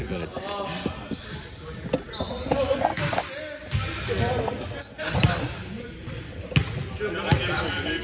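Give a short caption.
Indoor volleyball being played on a hardwood gym floor: repeated sharp smacks of the ball being hit and landing, short high shoe squeaks, and players' indistinct voices, all echoing in a large hall.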